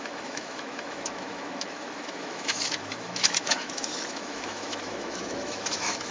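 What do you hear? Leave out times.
Steady car-cabin road noise, with a few short crisp rustles and clicks from a wad of paper banknotes being handled and fanned.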